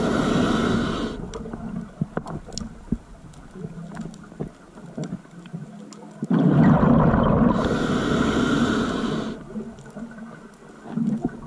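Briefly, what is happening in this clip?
A scuba diver's regulator exhaling underwater.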